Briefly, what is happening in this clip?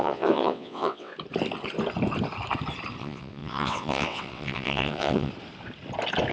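Orbea Rallon mountain bike descending a rough, rocky trail: tyres crunching over gravel and stones, with the bike rattling and clattering over the bumps in uneven surges.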